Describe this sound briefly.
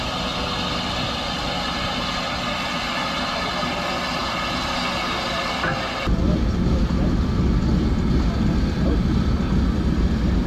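SECR O1 class steam locomotive No. 65 heard at close range: a steady hiss with a low rumble.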